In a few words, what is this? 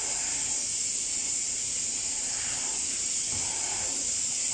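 hiss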